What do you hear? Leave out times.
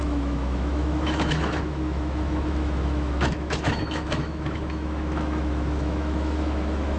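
Caterpillar 312 hydraulic excavator's diesel engine running steadily under load, a low drone with a held tone that wavers slightly.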